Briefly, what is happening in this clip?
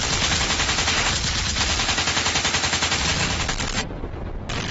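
Rapid automatic gunfire, machine-gun fire going almost without a break, very loud.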